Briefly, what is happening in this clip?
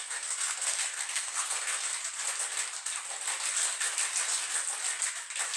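Ice cubes rattling hard inside a screw-top cocktail shaker as a margarita is shaken vigorously.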